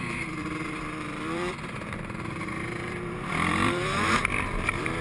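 Quad (ATV) engine being ridden over sand, running fairly steady, then revving up and down several times in quick succession in the last couple of seconds, with wind noise on the microphone and a couple of sharp knocks near the end.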